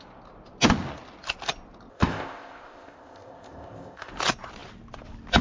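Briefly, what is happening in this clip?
A volley of about ten shotgun shots fired at ducks coming in over the water. The shots come at irregular spacing, some in quick pairs, and each one echoes briefly.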